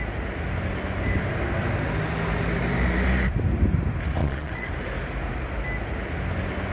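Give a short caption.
City street traffic noise.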